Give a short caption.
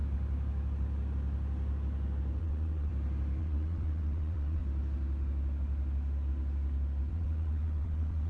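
Mercedes-AMG G65's twin-turbo V12 idling, a steady low hum heard from inside the cabin.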